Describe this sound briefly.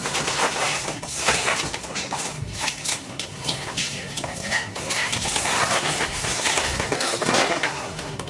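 Packing material being pulled off and handled: plastic wrap and foam packaging crackling and crunching in a dense run of quick crackles.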